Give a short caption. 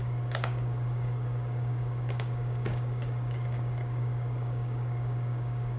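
A DVD case and disc being handled, with a few sharp plastic clicks.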